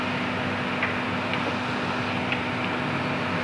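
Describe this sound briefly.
Sliced vegetables sizzling in hot oil in a wok: a steady frying hiss over a constant low hum, with a few faint clicks.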